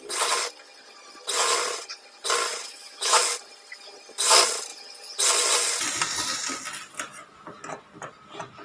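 Singer sewing machine run in short spurts while a collar band is stitched onto a blouse: about six half-second bursts roughly a second apart, then a quieter stretch of fabric being handled near the needle.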